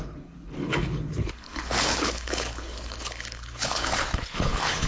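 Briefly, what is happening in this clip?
Irregular knocks, thuds and scuffs of someone walking and clambering through a derelict, fire-damaged house, stepping on rubble and bumping against boards and debris, over a low rumble of handling noise.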